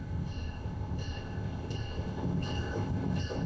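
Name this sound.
train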